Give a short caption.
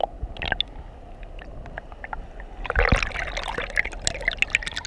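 Rushing waterfall water heard through a GoPro in its waterproof housing.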